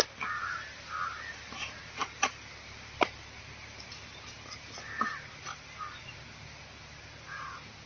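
Crows cawing faintly, a short harsh call repeated about eight times at uneven intervals. A few sharp clicks and taps come from spice containers being handled close by.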